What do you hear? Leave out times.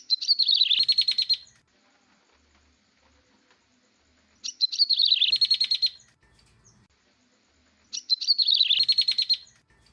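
Prenjak tebu (yellow-bellied prinia) call played as a lure.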